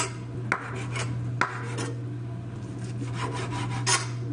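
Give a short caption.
Kitchen knife sawing through raw bacon on a wooden cutting board, the blade rasping through the strips with a few sharp knocks against the board, over a steady low hum.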